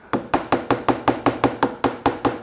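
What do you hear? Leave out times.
Bench chisel working a wooden half-lap joint.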